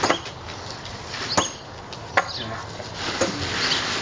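Four sharp knocks of a hand tool striking, irregularly spaced about a second apart, from work levelling the ground for pavers.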